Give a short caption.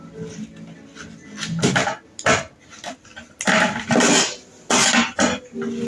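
A large knife cutting watermelon flesh away from the rind and knocking against a metal serving tray. After a quiet start come a handful of scrapes and knocks.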